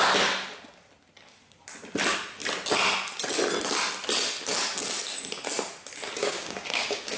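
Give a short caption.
Heavy-soled Dr. Martens Jadon boots stomping and grinding on the broken pieces of a model car, crunching, scraping and clattering plastic and metal fragments, in bursts with brief pauses.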